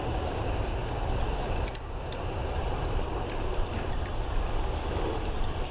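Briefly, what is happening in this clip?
Handheld gas torch held to charcoal in a fire grill: a steady rushing flame with scattered small crackles and pops as the charcoal is being lit but has not yet caught.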